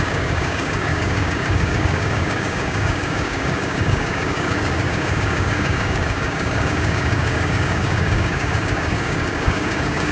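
Four-wheel drive's engine idling steadily, a low, even running sound.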